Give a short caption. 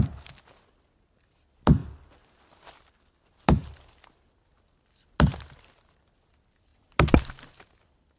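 A wooden log being chopped.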